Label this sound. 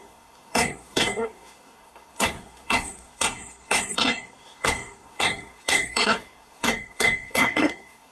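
hammer on anvil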